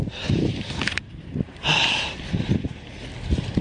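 Wind buffeting the microphone, with rustling camera-handling noise coming in irregular bursts and a short hiss about two seconds in.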